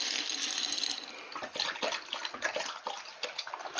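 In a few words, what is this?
dog food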